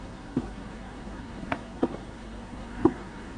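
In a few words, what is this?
footsteps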